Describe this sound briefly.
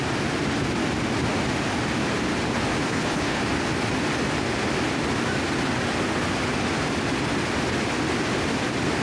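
Whitewater of a fast mountain river rushing and splashing over boulders: a steady, loud rush of water.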